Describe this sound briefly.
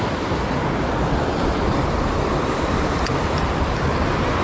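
Ocean surf breaking and washing over rocks below, with wind buffeting the microphone.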